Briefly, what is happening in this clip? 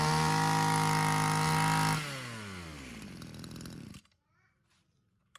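Small two-stroke brush-cutter engine running at high throttle right after a cold start with the primer bulb and choke.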